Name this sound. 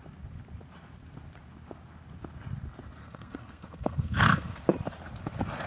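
horse hooves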